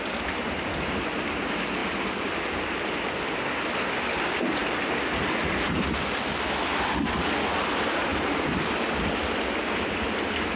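Steady rain falling, a constant hiss, with a few brief knocks about four, five and a half and seven seconds in.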